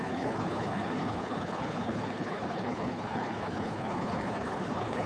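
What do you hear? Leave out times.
Rescue helicopter's engine and rotor noise, loud and steady, heard from inside the cabin at the open door while the hoist is in use.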